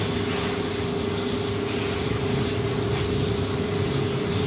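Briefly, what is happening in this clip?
Steady mechanical hum with one constant mid-pitched tone over a low, wavering rumble.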